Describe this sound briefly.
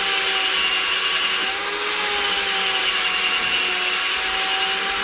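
Electric power drill running under load while drilling a hole into the balcony wall, a steady motor whine whose pitch wavers slightly. It goes in two long runs.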